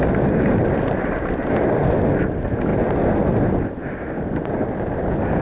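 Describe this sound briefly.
Deep powder snow hissing and spraying under a rider carving downhill, with wind buffeting the camera microphone.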